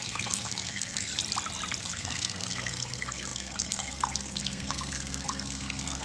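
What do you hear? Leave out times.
Water spraying from showerheads and pattering and trickling down in a steady stream of droplets, with a faint low steady hum underneath.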